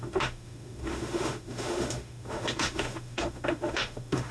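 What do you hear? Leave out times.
Old wooden puzzle pieces clicking and knocking against each other and the tabletop as they are handled and fitted together: irregular sharp taps, a few at a time, over a steady low hum.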